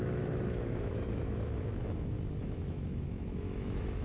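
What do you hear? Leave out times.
A pack of small-displacement mini motorcycles and scooters riding together. Several engines run at once, their pitch rising and falling as riders rev and shift.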